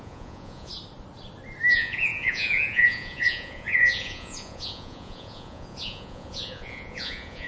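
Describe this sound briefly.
Songbirds singing.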